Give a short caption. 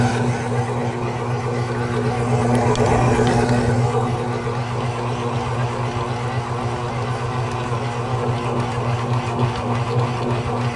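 Smeg 600-watt stand mixer's motor running with a steady hum as its dough hook kneads bread dough.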